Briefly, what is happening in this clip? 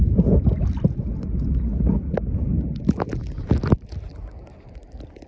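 Wind rushing over a phone's microphone on a moving boat, with a low rumble underneath.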